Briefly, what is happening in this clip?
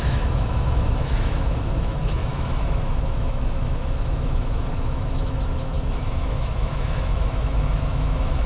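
Freightliner semi truck heard from inside the cab while cruising at about 40 mph: a steady, loud low rumble of engine and road noise, with a faint steady whine above it.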